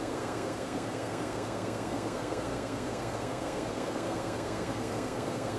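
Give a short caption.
Steady room tone: an even hiss with a low hum underneath, unchanging throughout.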